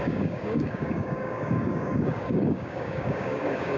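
Class 132 'Ludmilla' diesel locomotive's V16 diesel engine running as the locomotive moves slowly along the track: a steady, deep, pulsing drone with a faint steady hum above it.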